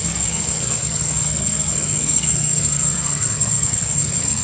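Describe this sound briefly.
Steady outdoor ambience.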